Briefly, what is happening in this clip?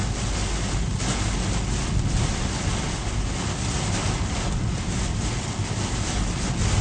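Heavy rain falling on a car's roof and windscreen, heard inside the cabin, over steady tyre and road noise on a flooded road.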